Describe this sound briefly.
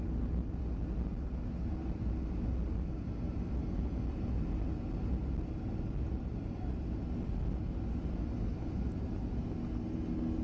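Cabin noise of a Boeing 737-400 rolling on the ground: a steady low rumble from its CFM56 jet engines and undercarriage.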